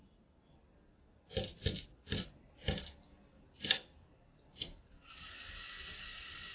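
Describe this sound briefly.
Spotted doves pecking seed off a hard balcony ledge: irregular sharp taps and clicks of their beaks, some in quick clusters of two or three.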